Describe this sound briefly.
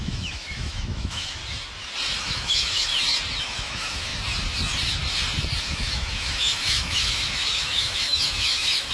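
A large flock of rose-ringed parakeets screeching and chattering continuously, many harsh calls overlapping at once, over a low rumble.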